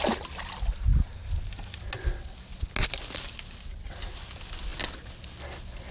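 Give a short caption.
Scattered cracks and rustles of branches being pulled and handled, with some sloshing water, over a steady low rumble of wind: a fishing line snagged in branches at the water's edge being worked free.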